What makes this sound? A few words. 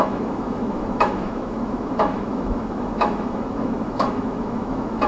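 clock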